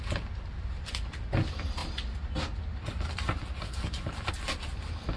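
A resin brush dabbing chopped strand fiberglass mat down into wet vinyl ester resin: a run of soft, irregular taps and clicks, with one louder knock a little under one and a half seconds in, over a low steady hum.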